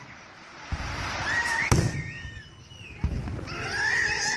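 Aerial fireworks shells bursting overhead: a lighter boom about a second in, then sharp booms at about two seconds and near the end.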